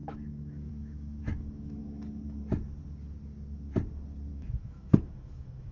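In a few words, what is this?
mortar and pestle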